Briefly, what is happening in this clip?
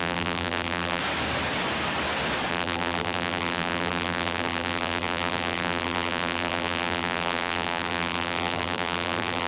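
Steady hiss of falling rain, with traffic passing on the wet road.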